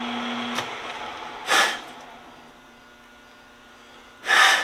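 Metal lathe running with a steady hum while single-point threading a stainless shaft, shutting off with a click under a second in and winding down. Two short hissing bursts follow, about two and four and a half seconds in.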